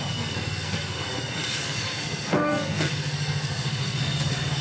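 Steady low engine drone with a slight pulse, and a brief higher-pitched tone about two and a half seconds in.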